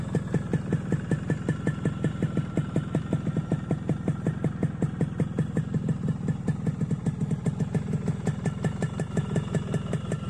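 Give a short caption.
Yamaha RX100's two-stroke single-cylinder engine idling steadily.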